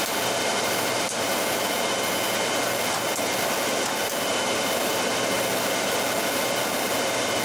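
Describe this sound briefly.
Steady rush of a Boeing 737-100's Pratt & Whitney JT8D turbofan idling just after start, heard from inside the cockpit, with a few light clicks of overhead-panel switches being set.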